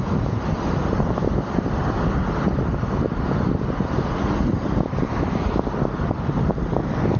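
Steady low road and tyre rumble from a moving car, with wind buffeting the microphone in frequent low thumps.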